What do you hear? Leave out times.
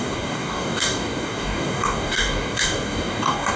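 About a dozen faint, sharp clicks at irregular intervals, some in quick pairs, from small plastic parts of a vape box mod being handled and pressed.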